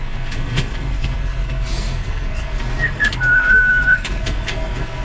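Tractor engine running steadily while driving, heard from inside the cab, with scattered light clicks and rattles. A short, thin high whistle comes about three seconds in.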